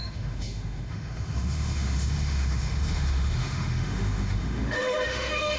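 A low rumbling noise, then, about four and a half seconds in, a loud steady horn-like tone sets in and holds.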